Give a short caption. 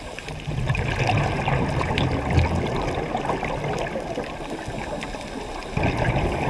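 Scuba regulator breathing heard underwater.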